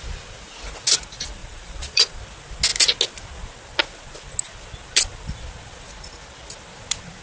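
Irregular sharp metallic clicks and scrapes of a knife blade prying the nickel connecting strip off the ends of cylindrical laptop battery cells.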